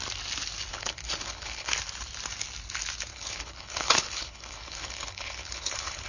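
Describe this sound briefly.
Thin plastic shrink-wrap crinkling and tearing as it is peeled off a Blu-ray case. Steady crackling with a few louder snaps.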